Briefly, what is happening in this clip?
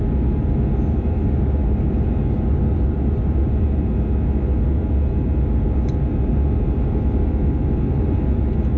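Airbus A320-214's CFM56-5B jet engines and airflow heard from inside the cabin in flight: a loud, steady roar with a few faint steady tones running through it.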